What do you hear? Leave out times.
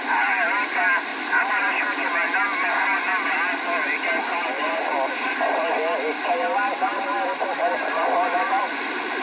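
Voices received over a two-way radio through its speaker, thin and narrow in tone and buried in steady static hiss so they are hard to make out.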